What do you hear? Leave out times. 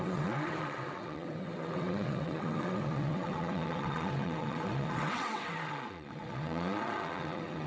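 Rebuilt Yamaha 1100 four-stroke engine running out of the boat on a stand on its first start.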